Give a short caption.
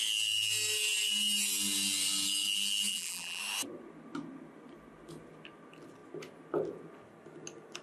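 Abrasive cut-off disc on a mandrel in a power drill grinding a slot into a steel screw head.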